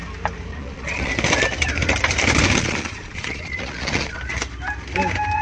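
Zebra doves (perkutut) cooing in a cage, with a louder stretch of rustling noise from about a half to two and a half seconds in and clear pitched call notes near the end.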